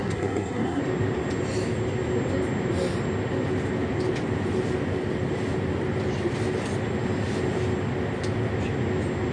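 Moskva-2020 metro car standing at a station with its doors open: a steady hum with a constant tone over even noise, and a few faint clicks.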